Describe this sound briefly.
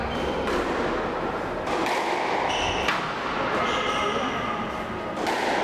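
Squash rally.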